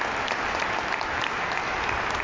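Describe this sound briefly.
Crowd applauding: dense, steady clapping made of many overlapping hand claps.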